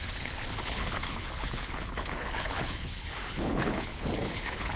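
A mountain bike riding fast down a dirt downhill trail: wind rushing over the microphone with a steady low rumble from the tyres, and short rattles from the bike. A louder rush comes about three and a half seconds in.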